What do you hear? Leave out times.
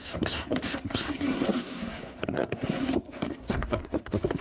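A cat scratching and rubbing right at the microphone.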